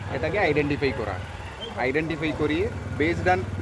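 A man speaking Bengali, with a steady low hum of an idling engine underneath.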